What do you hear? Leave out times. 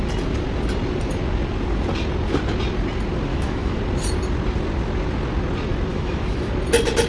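Steady low machinery rumble with a few short, light metallic clinks from hand tools on the engine.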